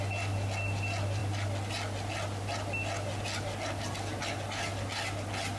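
Wire whisk beating coconut milk and agar-agar mixture in a pan, brisk swishing strokes about three to four a second, over a steady low hum.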